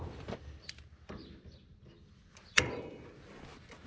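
Pliers working a stubborn, rusted cotter pin out of a wagon wheel's axle nut: sharp metal clicks, the loudest right at the start and about three seconds in, with a few fainter ones between.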